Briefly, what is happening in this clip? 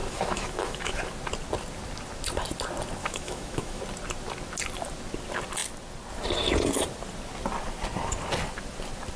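Close-miked chewing of boneless chicken feet in spicy broth: wet mouth sounds and small clicks throughout.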